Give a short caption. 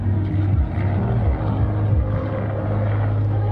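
Steady rumble of a moving vehicle with a strong low hum.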